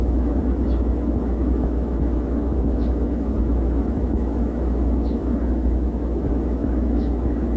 Soundscapes > Indoors
BIRDSong-Samsung Galaxy Smartphone, Distant Northern Mockingbird, Florida Nicholas Judy TDC
A northern mockingbird in the distance. Recorded in Orlando, Florida.
distant, arkansas, northern-mockingbird, tennessee, distance, florida, mississippi, orlando, texas, Phone-recording